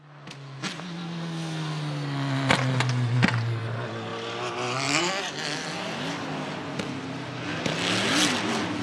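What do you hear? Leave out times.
1995 Roush Ford Mustang GTS-1 Trans-Am race car's 750 hp V8 revving and running on and off the throttle, its pitch repeatedly rising and falling.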